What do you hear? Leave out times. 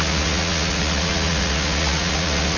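Steady electrical mains hum and hiss from the sound system.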